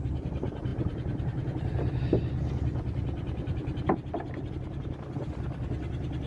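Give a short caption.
Fishing boat's engine running under way, a steady low rumble with water rushing along the hull, broken by four sharp knocks.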